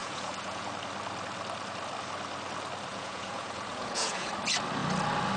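Low, steady hum of a boat motor over the lap and trickle of river water, with two sharp clicks about four seconds in. The motor's hum comes up louder about four and a half seconds in.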